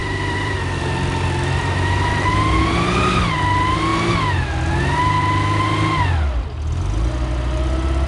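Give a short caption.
Steyr-Puch Pinzgauer off-road truck grinding slowly uphill on a dirt track, its engine working at low revs.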